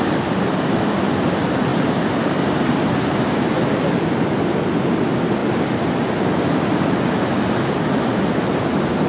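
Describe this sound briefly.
A mountain river rushing over its stony bed, a steady unbroken rushing noise.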